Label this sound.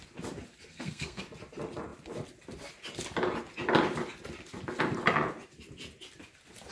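puppy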